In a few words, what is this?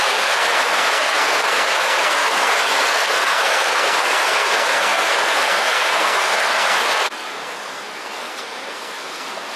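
river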